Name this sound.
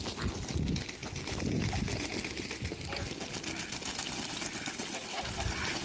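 goose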